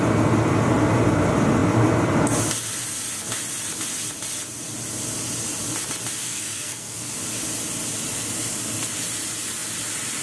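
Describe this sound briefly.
Lotus plasma cutter torch cutting a steel handsaw blade, a steady high hiss of the arc and air stream.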